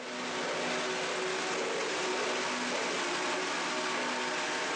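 Lionel Vision Line 49er Challenger O gauge model locomotive and its yellow cars running past on the layout track: a loud, steady rush of running noise with a few steady tones held through it, strongest over the first three seconds.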